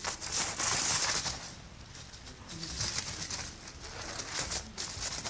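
Kitten scrabbling and pouncing at a fringed fabric throw and toys: rustling and scratching with light taps, loudest about half a second in.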